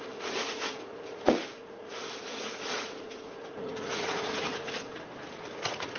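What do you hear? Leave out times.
Frozen meat packages being handled in a chest freezer.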